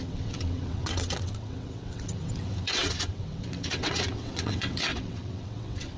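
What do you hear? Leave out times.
Light metallic clinks and clicks as a Firebox Nano folding stainless-steel stove is taken from its tin and its hinged panels unfolded, with occasional sharper taps of metal on metal and on the wooden tabletop.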